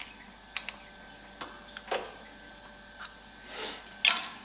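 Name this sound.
milling machine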